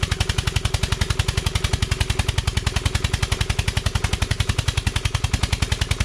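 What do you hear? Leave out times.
Lawn tractor's overhead-valve engine running with a rapid, even firing beat that holds at one low speed even at full throttle.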